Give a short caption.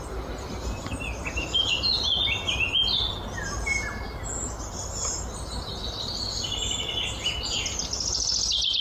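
Birds singing and calling.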